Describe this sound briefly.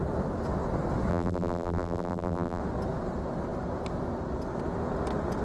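Hino Profia heavy truck driving steadily, its engine and road noise heard from inside the cab as an even rumble, with a few faint clicks here and there.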